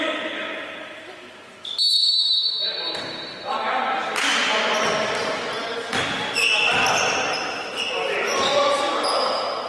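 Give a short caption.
Basketball being dribbled on a wooden gym floor with players' footfalls, many sharp impacts through the whole stretch, mixed with players' voices calling out, echoing in a large hall.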